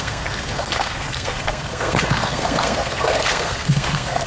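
Water splashing and lapping around a woven bamboo basket boat being paddled, with scattered light knocks.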